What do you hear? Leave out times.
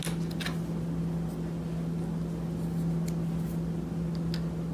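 Small miniature-kit parts being handled and set down on a cutting mat.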